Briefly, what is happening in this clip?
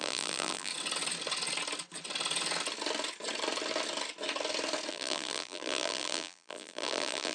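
Drawknife shaving an oak axe handle held in a vise: repeated rasping, scraping strokes of the blade peeling off wood, with short pauses between runs.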